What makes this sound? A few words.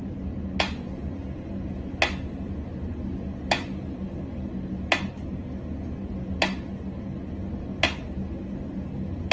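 metronome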